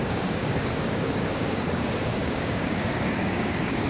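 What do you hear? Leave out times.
Mountain stream rushing and cascading over rocks, a loud, steady roar of white water.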